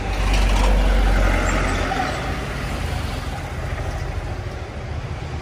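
Street traffic noise: a motor vehicle passes close by, swelling to its loudest about a second in, then steady low traffic rumble.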